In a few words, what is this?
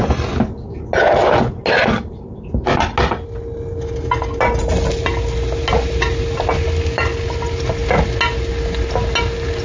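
frying vegetables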